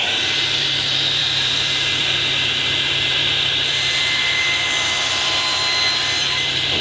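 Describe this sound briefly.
Sliding table saw running steadily with a whine, its blade crosscutting a small piece of wood clamped to the sliding carriage.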